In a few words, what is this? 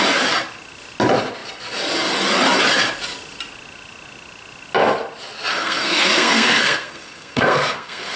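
sliding lid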